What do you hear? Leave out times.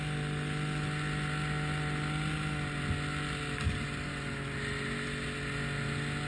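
Snowmobile engine running steadily under throttle while ploughing through deep powder snow, its pitch holding nearly level.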